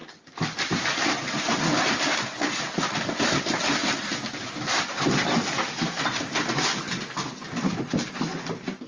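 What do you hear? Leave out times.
Dachshund puppies rummaging in a cardboard box and crumpled packing paper: busy paper rustling and crinkling with scratching on cardboard.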